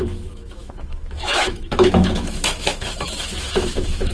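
Hands handling and sliding cardboard trading-card boxes: scattered rubbing and scraping noises.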